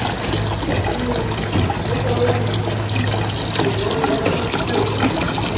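A thin stream of thermal spring water falling from a spout into a water-filled basin: a steady trickle and splash.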